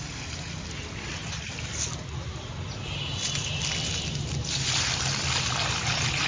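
Water poured from a steel pot onto dry soil at the foot of a plant, trickling and splashing, growing louder about three seconds in, over a steady low rumble.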